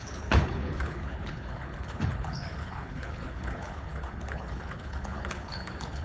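Table tennis balls clicking off rackets and tables, with several tables in play in a gym. There is a louder knock about half a second in and a second, smaller one about two seconds in, plus a few brief high squeaks.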